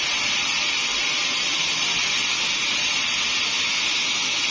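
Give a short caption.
Large band sawmill cutting through a teak block: a steady high-pitched hiss of the blade in the wood.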